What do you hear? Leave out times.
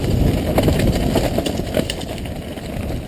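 Mountain bike riding fast down a rough, rocky gravel trail: a steady low rumble of tyres and shaking bike, with many small rattles and clicks over the stones.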